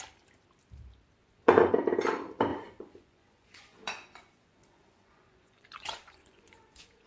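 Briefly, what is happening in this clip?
Chopped raw kidney and heart tipped from a ceramic serving dish into a pot of masala-coated liver.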